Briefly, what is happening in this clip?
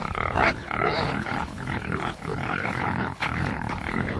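A group of pigs grunting continuously and irregularly as they crowd together at their feed.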